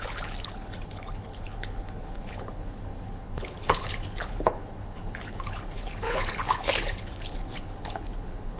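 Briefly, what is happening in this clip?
Gloved hands squishing raw chicken wings in a watery soy marinade in a large steel bowl: irregular wet squelches, with marinade dripping and trickling back into the bowl. A faint steady hum runs underneath.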